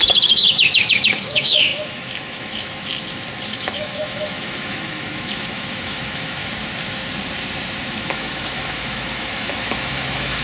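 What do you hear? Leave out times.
Red squirrel gnawing a hazelnut shell: faint scratchy clicks and crackles throughout.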